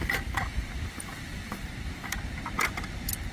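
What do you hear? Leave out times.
Scattered light clicks and clinks of small hard objects, some with a brief ring, over a steady low rumble.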